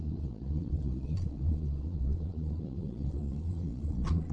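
Airbus A320 cabin noise during the climb after takeoff: a steady low rumble of engines and airflow, heard from inside the cabin. Two faint clicks, about a second in and near the end.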